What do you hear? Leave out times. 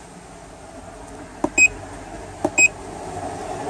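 Handheld MaxiDiag Elite OBD scan tool beeping as its buttons are pressed: about eleven short, high beeps at irregular intervals.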